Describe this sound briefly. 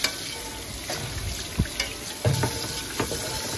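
Water running and splashing in a steel sink while a sponge scrubs a Yoshikawa Cook-Pal titanium wok, with frequent short knocks and scrapes of the wok being handled.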